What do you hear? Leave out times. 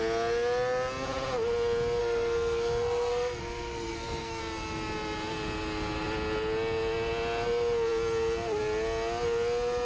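A 2017 Yamaha YZF-R6's 599 cc inline-four engine at racing revs, heard from on board. Its pitch climbs under acceleration, drops abruptly at each upshift, and sags briefly as the bike slows for corners.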